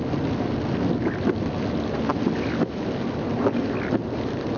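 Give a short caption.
Heavy rain drumming on a car's windscreen and body, over steady tyre and engine noise from inside the cabin of a car driving on a wet road.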